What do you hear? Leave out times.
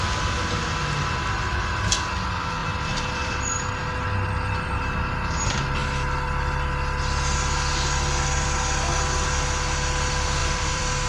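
Interior sound of an Alexander Dennis Enviro400 double-decker bus on the move: a low engine rumble whose pitch steps up and down several times as it changes speed and gear. A steady whine sits over it.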